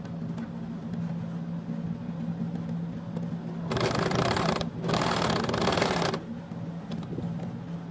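Domestic electric sewing machine stitching through layers of cotton fabric in two short runs, about a second and then about a second and a half, with a brief stop between, closing the last seam of a fabric pot holder.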